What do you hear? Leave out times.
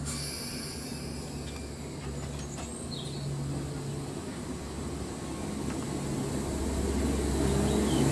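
Southern Class 455 electric multiple unit pulling out of the platform, its traction equipment humming and the running noise growing louder as it gathers speed.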